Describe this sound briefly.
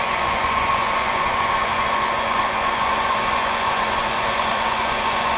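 Handheld hair dryer switched on with a click.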